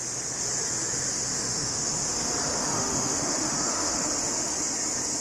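Steady outdoor ambience: a continuous high, even drone over a broad low rushing noise that swells slightly about two and a half seconds in.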